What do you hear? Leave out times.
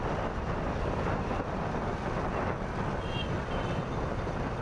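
Steady rush of wind on the microphone and road noise from a motorbike riding along a road.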